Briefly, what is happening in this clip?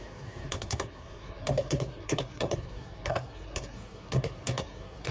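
Typing on a laptop keyboard with long nails: irregular, separate key clicks.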